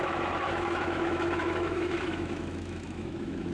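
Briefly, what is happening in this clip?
Vibrating plate compactor working asphalt.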